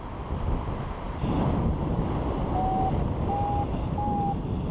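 Wind buffeting the camera microphone of a paragliding pilot in flight. From about halfway through, a variometer gives four short beeps a little under a second apart: its climb tone, the sign that the glider is rising in a thermal.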